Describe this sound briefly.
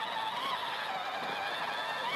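Battery-powered ride-on toy truck's electric motor and gearbox whining as it drives over dirt, the whine wavering up and down in pitch as the load changes.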